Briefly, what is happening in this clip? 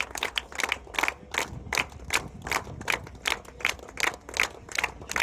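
A small group of people clapping their hands in applause: a quick, uneven run of distinct claps that keeps going.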